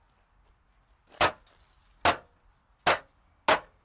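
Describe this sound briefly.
Hammer blows on the body of a Ford Focus, about twenty sharp, separate strikes.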